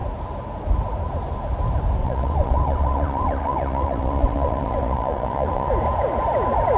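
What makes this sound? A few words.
siren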